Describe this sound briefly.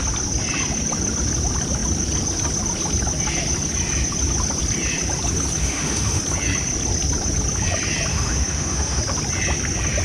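Outdoor ambience: wind rumbling on the microphone under a steady high-pitched buzz.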